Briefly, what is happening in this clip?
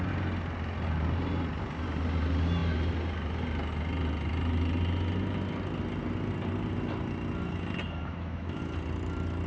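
JK CM358 crawler drill rig drilling into rock, its hammer knocking rapidly and evenly, over the steady hum of diesel machinery.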